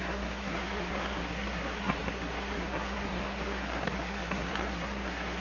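Steady low electrical hum with hiss, the background noise of an old film soundtrack, with two faint clicks about two and four seconds in.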